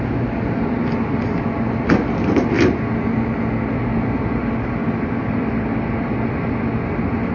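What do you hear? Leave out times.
Steady machine hum made up of several held tones.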